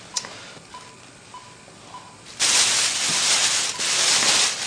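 Foil emergency space blanket crinkling and rustling loudly as it is pulled back over the patient, starting suddenly about two and a half seconds in. Before that, a patient monitor gives short high beeps about every half-second to second.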